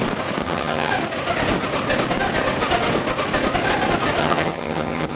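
Fireworks display played back sped up, about five times fast, so that the many bursts run together into a dense, continuous rush of noise, with a short dip in level near the end.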